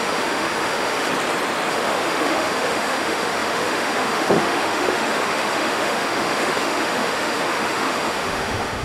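Steady rush of fast, shallow river water running over gravel. Near the end it gives way to low gusts of wind on the microphone.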